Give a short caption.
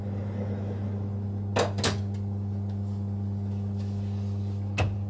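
An electric oven hums steadily with its fan running. Metal clinks come as the stainless tray holding the cake pan is slid onto the oven rack.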